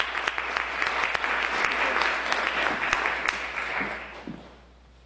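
Audience applauding, the clapping dying away about three and a half to four and a half seconds in.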